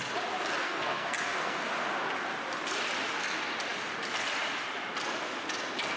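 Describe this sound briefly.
Indoor youth team game in a large echoing gym: ball thumps and short squeaks over a steady crowd din.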